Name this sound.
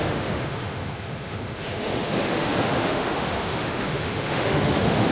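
sea waves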